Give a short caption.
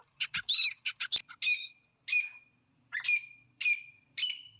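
Hen francolin (teetar) calling.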